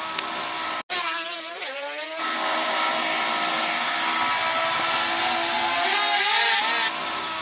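A vehicle engine revving, its pitch rising and falling, with a sudden brief cut just over half a second in.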